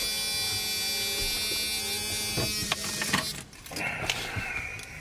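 Car's ignition-key warning buzzer sounding steadily, cutting off about three seconds in as the keys are pulled from the ignition with a few jingling clicks. A softer hiss follows near the end.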